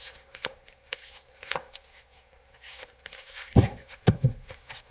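Oracle card deck being shuffled and handled, with soft clicks and flicks of stiff cards, then two loud low thumps about four seconds in.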